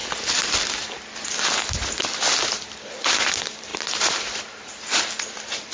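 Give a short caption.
Footsteps on dry fallen leaves and twigs on a forest floor.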